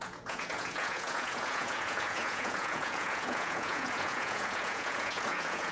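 Audience applauding, breaking out suddenly a fraction of a second in and continuing steadily.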